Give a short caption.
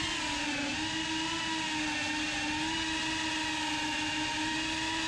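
Tiny whoop FPV drone's motors and ducted propellers whining loudly in flight.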